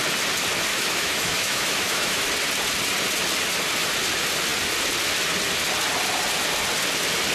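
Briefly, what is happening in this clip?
Heavy rain falling steadily: a dense, even hiss with no breaks.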